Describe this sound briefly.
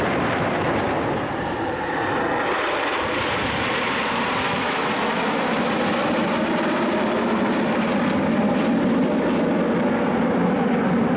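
A formation of ten Aermacchi MB-339 jet trainers passing overhead, their turbojet engines making a steady, loud jet noise. A hollow tone in the noise slowly sweeps up and down as the formation moves across the sky.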